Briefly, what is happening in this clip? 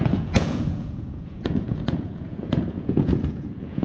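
Fireworks going off without a break.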